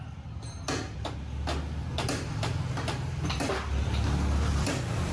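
Sharp tapping knocks, about two a second, over a steady low hum.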